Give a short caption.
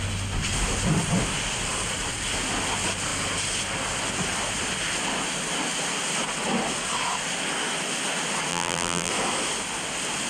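Fire hose nozzle spraying a water jet onto burning debris: a steady hiss of spray and steam as the water hits the hot wreckage.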